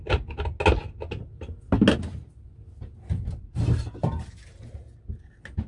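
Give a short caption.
A screwdriver clicking, knocking and scraping against the rusted metal pointer hub of an old dial scale, prying at a seized pointer nut.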